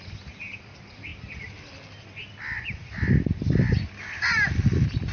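Birds giving short, harsh, crow-like calls again and again. About halfway through, gusty wind starts buffeting the microphone with low, uneven rumbles.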